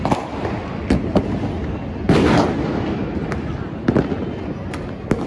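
Fireworks and firecrackers going off across a city at New Year: a steady haze of distant bangs, sharp single reports every second or so, and a louder crackling burst about two seconds in.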